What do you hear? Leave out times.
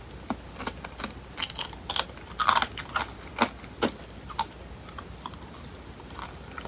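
Close chewing and crunching of fried chicken tulip drumettes.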